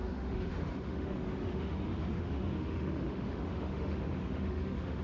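Log flume lift hill conveyor running under the boat as it is carried up the incline: a steady low mechanical rumble and hum.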